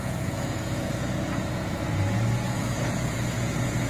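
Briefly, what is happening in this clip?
Sumitomo crawler excavator's diesel engine running steadily.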